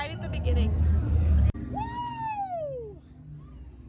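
Chatter over a low rumble, cut off abruptly a little under halfway; then a long rising-then-falling "whoo" from a roller coaster rider.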